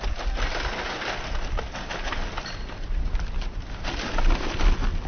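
Kingsford charcoal briquettes being poured from a paper bag into a metal chimney starter, a dense clattering of many small knocks in two stretches, over a low rumble of wind on the microphone.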